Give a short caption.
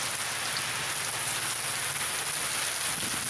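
Steady heavy rain pouring down, an even hiss of downpour.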